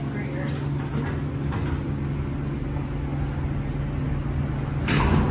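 Otis hydraulic elevator's doors sliding shut, ending in a loud bump about four and a half seconds in, over a steady low hum.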